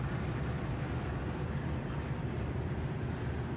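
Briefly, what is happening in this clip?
Freight cars rolling past on the rails.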